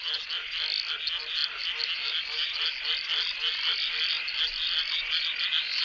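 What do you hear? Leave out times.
A chorus of frogs calling.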